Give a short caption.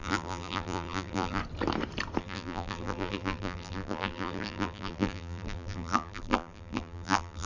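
Two people chewing firm, crunchy raw seafood close to the microphone: a steady run of crisp crunches and wet mouth clicks.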